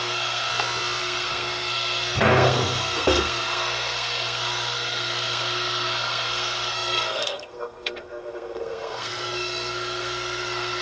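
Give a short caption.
Electric DR 5-ton log splitter running with a steady motor-and-hydraulic-pump whine as the ram drives a round into the wedge.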